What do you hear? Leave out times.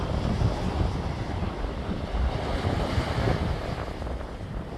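Sea waves washing onto a rocky shore, swelling and ebbing in several surges, with wind buffeting the microphone.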